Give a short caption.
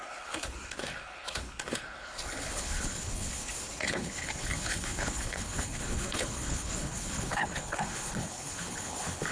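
Paslode cordless framing nailer driving nails into a 2x4 top plate.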